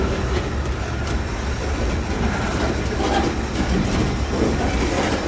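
Freight cars, mostly covered hoppers and tank cars, rolling slowly past while being shoved: a steady low rumble of steel wheels on the rails, with occasional clacks.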